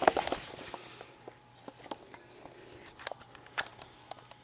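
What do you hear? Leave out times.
Handling noise from a handheld camera being moved about close to its microphone.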